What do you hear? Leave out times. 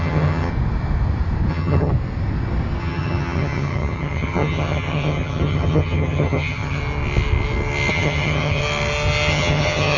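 MVVS 26cc two-stroke petrol engine and propeller of a radio-controlled P-47D Thunderbolt scale model in flight, a steady buzzing drone.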